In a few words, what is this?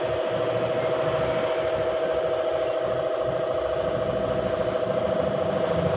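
spray gun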